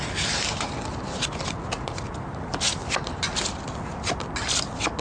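Playing cards being handled and dealt onto a wooden tabletop: irregular short clicks, snaps and brief slides of card against card and table.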